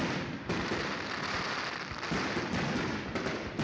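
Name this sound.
fireworks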